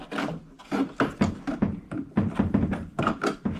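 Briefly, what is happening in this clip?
Irregular light clicks, knocks and rattles of a band saw blade being worked around the rubber-tired wheels and into the guide bearings of a Hercules portable band saw.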